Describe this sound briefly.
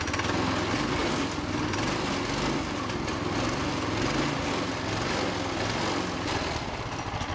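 Predator 212 single-cylinder four-stroke engine, governor removed, running on charcoal lighter fluid mixed with two-stroke oil, its speed rising and falling a little as the carburetor is adjusted.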